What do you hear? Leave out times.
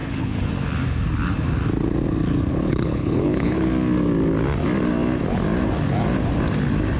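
2023 Yamaha YZ250F's 250 cc four-stroke single-cylinder engine being ridden hard on a motocross track, the revs climbing and dropping back over and over as the throttle is worked on and off.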